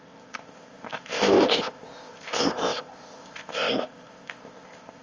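A person biting and chewing ripe papaya flesh off the skin: four short, wet mouth sounds about a second apart, with small clicks between.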